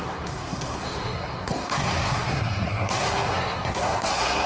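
Badminton rally in a reverberant hall: several sharp racket strikes on the shuttlecock, roughly one a second, with a few short high shoe squeaks on the wooden court floor.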